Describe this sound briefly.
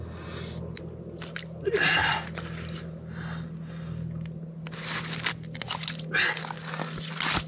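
A gillnet being worked by hand on the ice, a fish being pulled free of the wet mesh, heard as scattered crunches and clicks of ice, snow and net. A steady low hum runs underneath.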